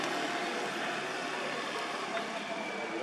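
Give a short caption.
Steady drone of a distant engine over outdoor background noise.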